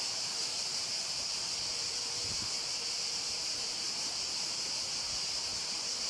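Cicadas singing in a steady, high-pitched chorus from the trees beside the line.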